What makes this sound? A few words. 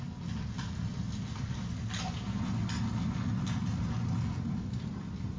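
rumble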